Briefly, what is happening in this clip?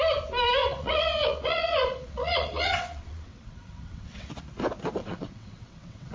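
Weimaraner puppy whining and yipping.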